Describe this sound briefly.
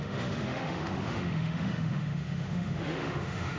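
Racing quad bikes' engines revving hard as they accelerate up and over jumps, the pitch rising and falling with the throttle.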